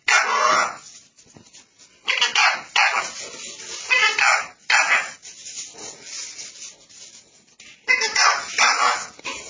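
Repeated short bark-like calls in clusters, with a quieter stretch of about two seconds after the middle.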